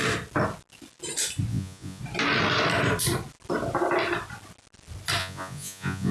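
Plastic K'nex rods and connectors clicking and clattering as they are handled and snapped together by hand, in irregular sharp snaps with a longer rattle about two seconds in.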